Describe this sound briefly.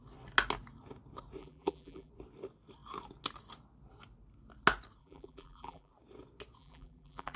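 Someone biting and chewing dry, crunchy balls of Georgia White kaolin clay, with sharp irregular crunches.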